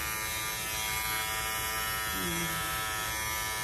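Electric dog grooming clippers running with a steady buzz as they shave the hair between a small dog's paw pads.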